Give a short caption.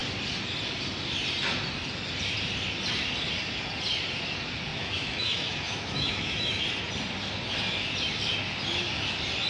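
Many small birds chirping continuously, with a few short knocks now and then.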